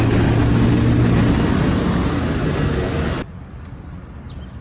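Steady vehicle-like noise, a low hum under a wide hiss, that cuts off abruptly about three and a half seconds in, leaving faint background sound.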